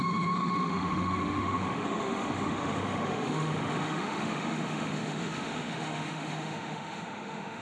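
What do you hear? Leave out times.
NJ Transit RIVER Line diesel-electric light rail railcar pulling away from the platform.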